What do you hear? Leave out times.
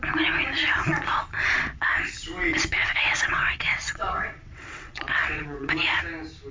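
A woman whispering close to the microphone, in a continuous run of hushed talk.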